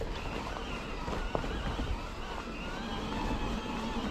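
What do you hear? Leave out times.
Electric mountain bike's motor whining, its pitch rising and falling, over a steady low rumble from the ride.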